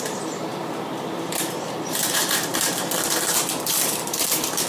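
Thin plastic packaging crinkling and crackling as it is handled and pulled open around a small pour spout; a rapid run of sharp crackles starts about one and a half seconds in.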